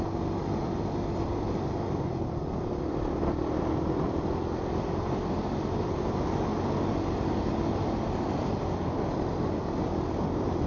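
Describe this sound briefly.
Honda 200SX quad's single-cylinder four-stroke engine running steadily under way over open ground.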